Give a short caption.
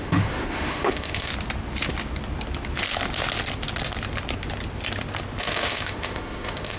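Clear plastic bags holding a plastic model kit's parts sprues crinkling in short bursts as they are handled.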